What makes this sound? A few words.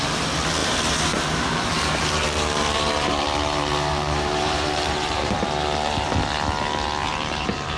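fireworks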